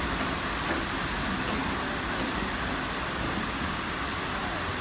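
Heavy rain falling in a steady hiss, with the low rumble of passenger coaches rolling slowly past on the track.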